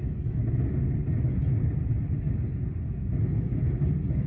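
Distant fireworks display: many bursts blending into a continuous low rumble of booms.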